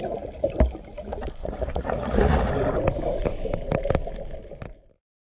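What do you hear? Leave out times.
Underwater audio heard through a camera's waterproof housing: muffled bubbling and gurgling of scuba exhaust bubbles, with scattered sharp clicks.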